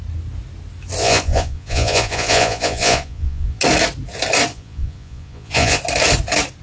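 A paintbrush tapping and scratching in an irregular run of short taps and scrapes, with one sharper tap a little past three and a half seconds in.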